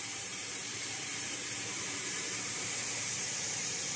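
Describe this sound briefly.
Sawmill band saw running with a steady high hiss while sugi (Japanese cedar) beams are ripped on its carriage.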